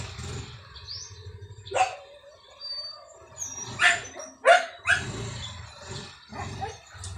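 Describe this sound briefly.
Motor scooter engine running at low speed, rising and falling. A dog barks sharply a few times, with a quick run of three barks.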